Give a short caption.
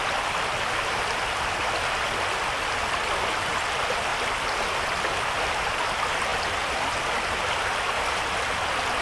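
Shallow, rocky creek running steadily over stones: a continuous, even rush of water.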